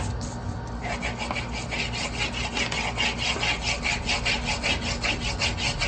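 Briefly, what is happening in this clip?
Purple crayon scribbling back and forth on a sheet of paper laid on a wooden desk.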